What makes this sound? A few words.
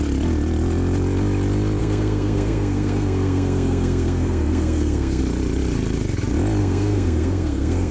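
motorcycle engine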